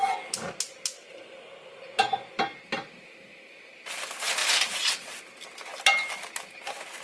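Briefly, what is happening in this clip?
Pots and pans being handled on a gas stove: a stainless-steel saucepan and a frying pan set down and shifted.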